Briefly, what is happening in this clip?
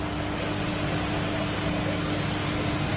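Front-loading washing machine starting its spin cycle: the drum runs with a steady hum that grows slowly louder.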